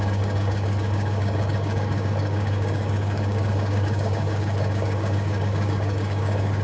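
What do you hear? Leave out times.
Horizontal bandsaw running on its replacement electric motor, belt and pulleys turning.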